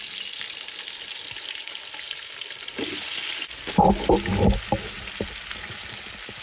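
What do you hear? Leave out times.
Vegetables frying in an aluminium pot over a wood fire, a steady sizzling hiss that comes and goes. It is broken by clattering knocks as peeled green cooking bananas (matoke) go into the pot.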